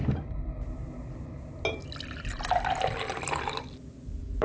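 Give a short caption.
Footsteps and small clicks.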